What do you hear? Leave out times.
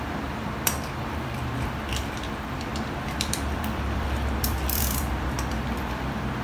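Hand ratchet with a socket clicking in short, uneven runs as the primary chaincase drain plug is run in and snugged.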